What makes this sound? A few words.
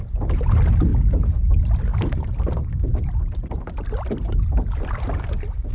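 lapping water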